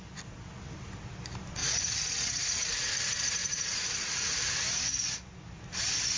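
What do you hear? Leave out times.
Handheld power drill boring through an aluminium shifter bracket held in a bench vise, opening a bolt hole out to a larger size. The drill runs steadily, easing off briefly a few times.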